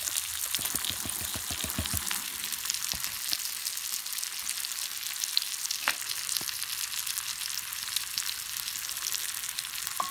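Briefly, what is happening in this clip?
Food sizzling and crackling as it fries in a cast-iron skillet over a campfire.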